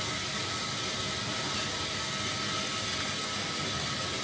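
Steady hiss of a thin curry broth of drumsticks and potatoes simmering in a nonstick pan, freshly topped up with hot water.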